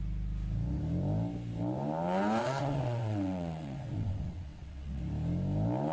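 BMW E46 M3's S54 straight-six breathing through an aftermarket Solid Design titanium exhaust muffler, revved from idle toward 6,000 rpm. It climbs about a second in, peaks and falls back, then climbs again near the end.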